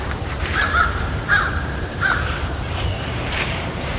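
A crow cawing three times in quick succession, with a faint scrape near the end.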